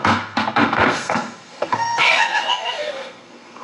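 Laughter: a quick run of short laughing bursts, then a higher, wavering laugh about two seconds in.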